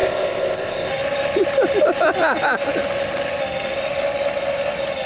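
Motor of a motorized fire-tornado rig running steadily, spinning the platter under the flame with an even hum at one pitch.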